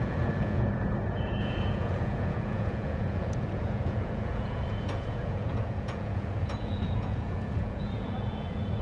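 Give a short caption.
Train running at speed on the rails, with the steady drone of twin WDP4D diesel locomotives and the rumble of wheels on track.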